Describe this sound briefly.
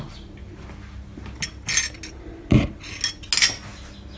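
Tableware being handled.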